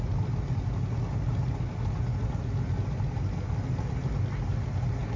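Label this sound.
car engine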